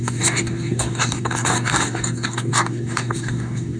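Soft rustling and light clicks of paper and needles being handled as two needles are pushed through punched holes in a paper book's spine, with one sharper click about three seconds in. A steady low hum runs underneath.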